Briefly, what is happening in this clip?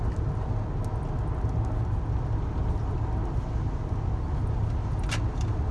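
Steady road and engine rumble inside a moving car's cabin.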